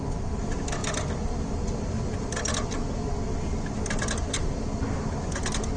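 Short clusters of rapid sharp clicks about every second and a half, over a steady low background noise.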